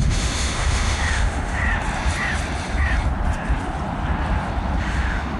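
A bird calling: four short calls about half a second apart starting a little over half a second in, then two fainter ones near the end. A low rumble at the very start is the loudest sound.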